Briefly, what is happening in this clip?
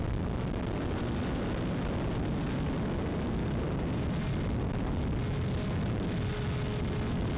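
Heavy wind rush and buffeting on the onboard camera of an HK Bixler RC foam plane in flight, loud and distorted, with the faint whine of its electric pusher motor and propeller shifting in pitch.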